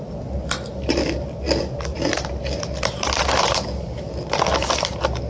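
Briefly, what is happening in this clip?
Crunching of Takis rolled corn tortilla chips being bitten and chewed: irregular bunches of crisp crackles, several crunches at a time, with short pauses between them.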